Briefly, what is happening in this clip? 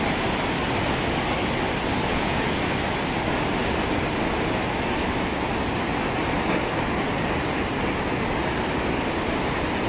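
Muddy floodwater of a river in spate after a cloudburst, rushing in a steady, dense roar of churning water.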